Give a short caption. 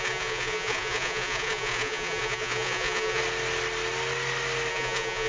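Electric buffer spinning a white cloth buffing wheel, with a knife's handle and stainless pins pressed against it for the final buffing.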